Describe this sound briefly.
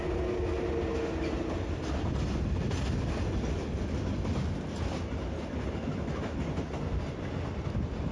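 Train running past on the rails.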